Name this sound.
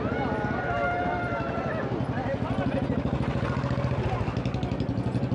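horse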